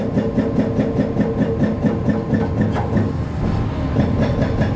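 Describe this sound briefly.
Cat 335 Next Gen excavator's C7.1 diesel running steadily under work, with a fast, even pulsing throughout.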